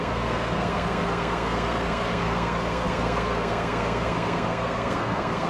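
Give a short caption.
Steady vehicle noise: a constant low engine hum under an even rush of road noise.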